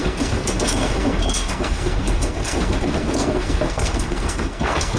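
A room shaking in a strong earthquake: a steady low rumble with continual rattling and clattering of loose objects.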